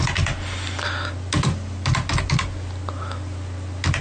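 Computer keyboard typing in a few short runs of keystrokes with pauses between them, over a faint steady low hum.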